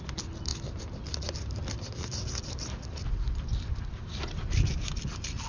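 Fillet knife slicing along the backbone of a red drum, making many small crackling clicks and scrapes as it cuts through scales and flesh along the bone, over a low steady rumble.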